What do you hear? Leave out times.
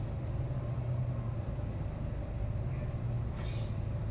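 Volvo B9TL double-decker bus with a ZF Ecolife 6-speed automatic gearbox running, heard from a passenger seat: a steady engine and transmission drone with road noise.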